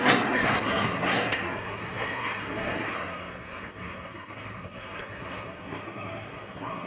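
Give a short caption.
Freight cars rolling past slowly during switching.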